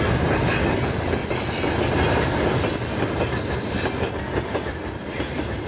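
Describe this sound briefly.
Freight wagons rolling past, their wheels clattering over the rail joints and squealing.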